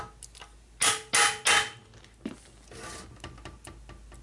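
A steel hammer striking a hand impact driver three times in quick succession, about a third of a second apart, about a second in, driving a cover screw tight on an engine case. Lighter clinks of the tool being handled come before and after.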